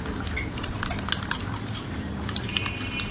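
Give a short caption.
Raw eggs being beaten by hand with a metal utensil in a ceramic bowl.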